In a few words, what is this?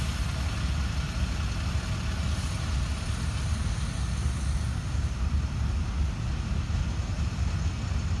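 freight train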